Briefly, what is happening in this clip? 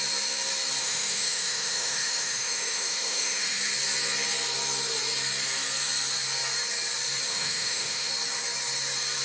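Walkera Genius CP V2 micro collective-pitch RC helicopter hovering: the steady high-pitched whine of its electric motors and spinning rotor blades, swelling slightly a couple of times as it moves.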